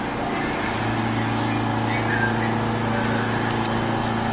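A standing R46 subway train humming steadily, with a low, even hum from its onboard equipment that sets in about a second in and holds.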